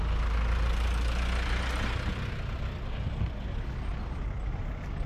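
City street traffic with a large bus's engine running close by, a steady heavy low rumble throughout.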